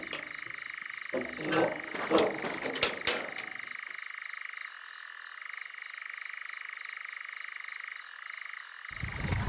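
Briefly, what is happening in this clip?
Steady night chorus of frogs, a fast pulsing high call.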